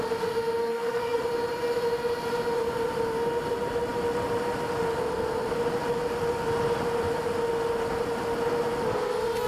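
KingKong 260 FPV quadcopter's brushless motors and propellers whining at a steady high pitch over a rushing noise, heard from the drone itself; near the end the pitch wavers and dips.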